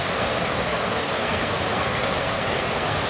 猴洞坑瀑布, 礁溪鄉白雲村, Jiaoxi Township - Waterfalls
Waterfalls
Zoom H2n MS+ XY